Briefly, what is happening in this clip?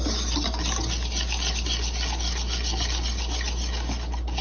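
Wire balloon whisk beating an egg and cornstarch batter by hand in a bowl: a steady scraping and swishing of the wires against the bowl and through the batter.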